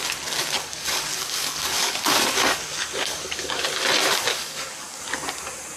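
Thin plastic mailing bag being torn open and crinkled, then the brown paper bag inside rustling as it is pulled out and handled, in irregular crackles with the loudest about two seconds in.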